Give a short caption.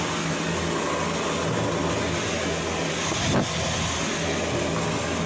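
Vacuum cleaner with a brush nozzle running steadily as it cleans cabinet shelves, a steady rush with a thin high whine, with a few brief knocks of the nozzle against the shelves.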